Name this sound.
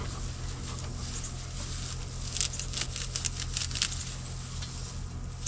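plant rustling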